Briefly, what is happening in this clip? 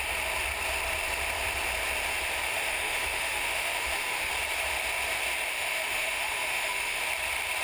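Mercedes-Benz E63 AMG driven at speed on a track, heard from a hood-mounted camera: a steady drone of engine, road and wind noise, with an uneven low wind rumble on the microphone and no clear rise or fall in revs.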